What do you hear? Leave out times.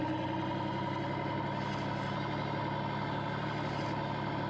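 Simulated diesel engine sound from the sound module of a 1:8 scale RC articulated dump truck, running steadily as the truck drives.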